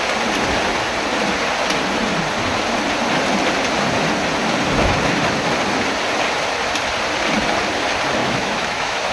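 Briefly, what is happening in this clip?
Heavy tropical-storm rain pouring steadily, with strong wind gusting through the trees. Irregular low rumbles of wind buffeting the microphone come and go.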